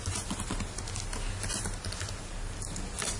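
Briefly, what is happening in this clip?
Computer keyboard being typed on: a few scattered keystrokes.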